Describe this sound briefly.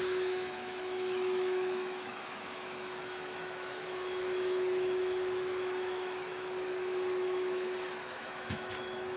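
Hoover Celebrity vacuum cleaner running steadily, a constant motor whine over the rush of air as its floor tool is pushed over carpet.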